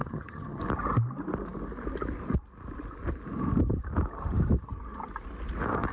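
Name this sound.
water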